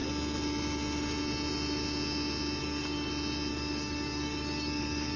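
20 HP double-chamber stoneless grinder with blower and cyclone running steadily while being fed chana dal. A constant hum and high whine over an even rush of air, with no change in speed.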